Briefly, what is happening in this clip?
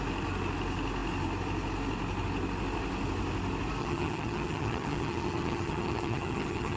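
Farmtrac 6055 tractor's 55 hp four-cylinder diesel engine running steadily, together with the tractor-mounted combine harvester it drives, in a continuous unbroken mechanical drone.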